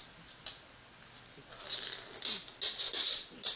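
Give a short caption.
Small dog's claws clicking and tapping on a hardwood floor as it moves about, in irregular clusters of short sharp clicks.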